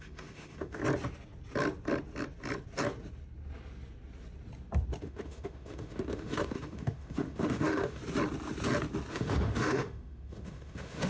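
Paper towel rustling and crinkling in irregular bursts as a gray squirrel tugs sheets off a wall-mounted roll and tears at them, with a couple of dull thumps.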